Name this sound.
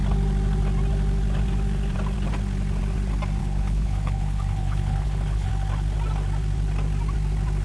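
excavator engine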